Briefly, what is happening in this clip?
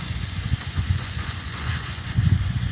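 Steady hiss of water spraying from field irrigation sprinklers.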